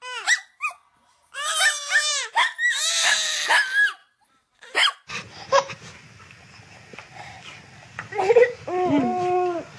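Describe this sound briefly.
A baby squealing and giggling in many short, high-pitched bursts with brief pauses between them.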